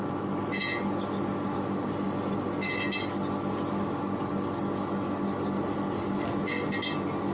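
Toppled clear glass vases giving light, high clinks as cats nose and paw at them: a few short pings in three small clusters, about half a second in, near the middle, and near the end. A faint steady hum runs underneath.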